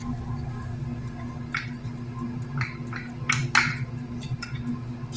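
A few short clicks and clinks of kitchenware against a glass mixing bowl, one at the start and the rest between about one and a half and three and a half seconds in, over a steady low hum.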